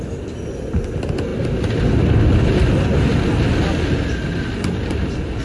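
Strong typhoon wind gusting through garden trees, a deep rushing rumble. A gust swells about one and a half seconds in and slowly eases off.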